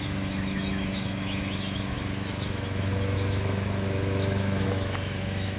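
A steady low mechanical hum, a little louder in the middle, with birds chirping faintly.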